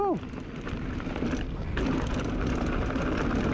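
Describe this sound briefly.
Mountain bike descending a dirt forest singletrack.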